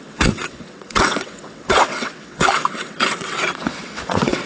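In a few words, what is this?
ice chisel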